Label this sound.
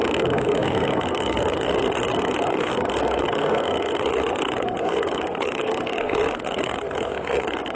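train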